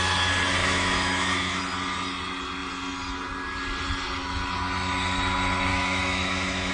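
Large electric scale RC model helicopter (AgustaWestland AW139 model, Kontronik Pyro 800-48 electric motor) flying a low pass: a steady rotor hum with a higher whine over it. It fades a little about two and a half seconds in and grows louder again near the end as the model comes back.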